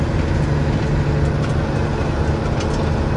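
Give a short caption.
Truck engine running as the truck drives, heard from inside the cab.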